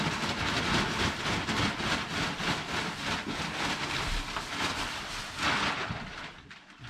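Large plastic bag rustling as it is shaken and emptied, loose wood shavings pouring out and scattering onto a wooden floor. The rustling dies down about six seconds in.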